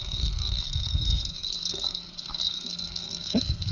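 Steady, high-pitched insect chirring, such as crickets, under low, uneven rumbling and knocking.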